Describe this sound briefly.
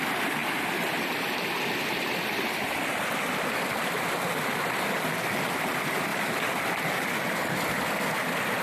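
Steady rush of a fast stream pouring as white water over and between rocks in a small cascade.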